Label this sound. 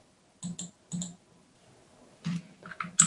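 keyboard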